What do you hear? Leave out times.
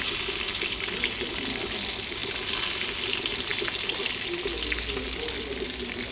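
Fish sticks sizzling as they shallow-fry in hot oil in a pan: a steady hiss with small crackles.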